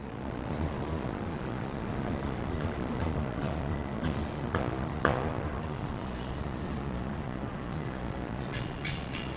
Ln., Sec., Beiyi Rd., Xindian Dist., New Taipei City - Sound of construction
Sound of construction
Zoom H4n + Rode NT4
Xindian District, New Taipei City, Taiwan, December 2011